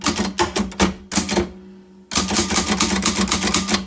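Typewriter keys striking in quick succession: a run of keystrokes, a short pause just before halfway, then a faster, denser run of keystrokes.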